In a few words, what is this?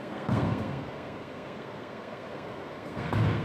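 ball impact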